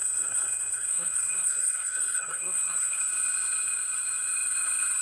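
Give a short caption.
Rails ringing with a steady high-pitched singing as an approaching freight train's wheels set them vibrating, heard from right at the track.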